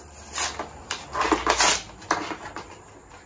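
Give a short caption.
Plastic and cardboard toy packaging rustling and crinkling as it is opened by hand, with a few sharp snaps and clicks spread through.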